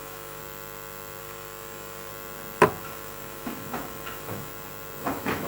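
Steady electrical mains hum, with one sharp knock about two and a half seconds in and a few faint soft sounds afterwards.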